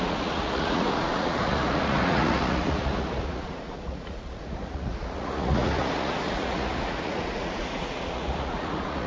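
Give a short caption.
Waves washing onto a sandy beach, the surf noise swelling and fading in slow surges, with wind rumbling on the microphone.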